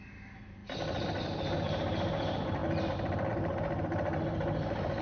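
AC servo motor and its coupled DC motor starting up about a second in, as the control-winding voltage is turned up, then running steadily unloaded at around 870 rpm with a steady hum of several fixed tones.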